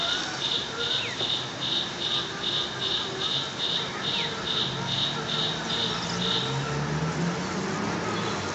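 An insect chirping in even pulses, about three a second, that stop about six and a half seconds in. From about halfway through, the low hum of the Axial SCX10 Honcho RC crawler's electric motor and gears comes in, changing pitch as it drives close by.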